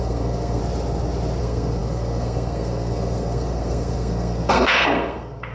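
Pool break shot: about four and a half seconds in, the cue ball smashes into the racked balls with a loud crack and the balls clatter apart. A few lighter clicks follow as the balls hit each other and the cushions, over a steady background hum. There is a light knock just after the start.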